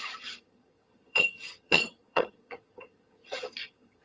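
Espresso tampers being handled on a counter: a short sliding rub, then two sharp clinks with a brief ring about one and a half seconds in, followed by a few lighter taps and a soft rustle.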